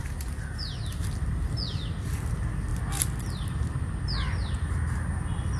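A bird repeating a short, high call that falls in pitch, about once a second, over a steady low rumble.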